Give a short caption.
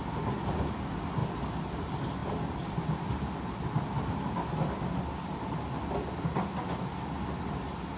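Kawasaki C151 metro train running between stations, heard from inside the carriage.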